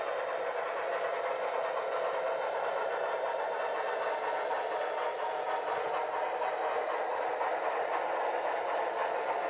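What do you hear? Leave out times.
HO-scale Broadway Limited Norfolk & Western Y6B 2-8-8-2 model locomotive running under DC power, its Paragon 3 onboard sound system playing steam locomotive running sounds through a small speaker. The sound is steady and even, with no pauses.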